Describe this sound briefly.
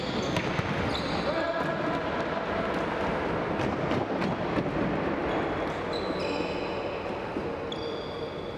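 Futsal play on a wooden sports-hall floor, echoing in the hall.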